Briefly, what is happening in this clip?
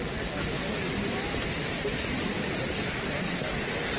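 Footsteps on a stony dirt trail: irregular light crunches and knocks over a steady hiss from the hand-held phone recording while walking.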